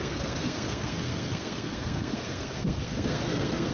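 Steady rushing and rumbling noise from a tour boat beside lava pouring into the sea, with a brief thump about three seconds in.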